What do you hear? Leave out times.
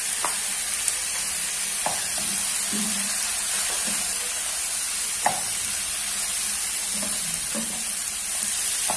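Broccoli, carrots and onions sizzling in hot oil in a frying pan just after the broccoli goes in, with a steady hiss.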